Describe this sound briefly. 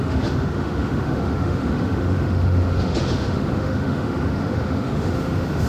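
Steady low rumble of a car engine idling, heard from inside the cabin.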